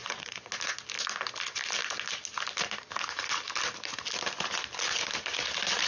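Thin white plastic mailer bag crinkling and crackling in rapid, irregular bursts as hands grip and pull it open.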